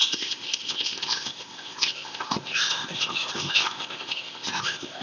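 Child's bicycle with training wheels rolling along a paved lane, making an irregular crackling rattle.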